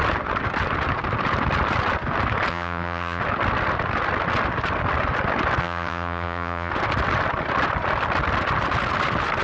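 Steady rush of wind over the microphone with the running noise of an express train coach at speed, heard from the open coach door.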